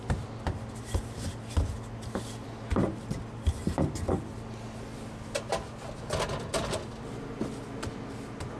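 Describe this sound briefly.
Bakery prep handling sounds: scattered knocks, taps and rubbing as gloved hands work bread dough against wooden proofing trays, metal loaf tins and a rolling pin. A few sharper knocks stand out, over a steady machine hum.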